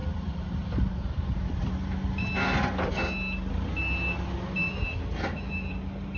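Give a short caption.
Forklift engine running steadily.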